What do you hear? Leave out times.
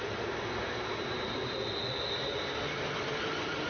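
Class 350 Desiro electric multiple unit pulling out, its traction motors whining in several tones that climb slowly as it gathers speed, over wheel and rail noise.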